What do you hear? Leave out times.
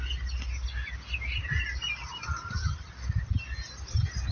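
Several birds calling and chirping at once.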